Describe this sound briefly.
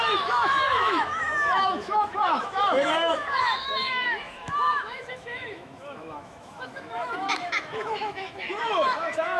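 Many voices shouting and calling out over one another, with young players' high voices among them.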